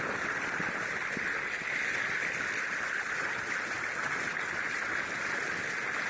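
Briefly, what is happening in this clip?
Bow wave of a Canoa do Tejo sailing boat, water rushing and splashing steadily along the hull as the bow cuts through the river.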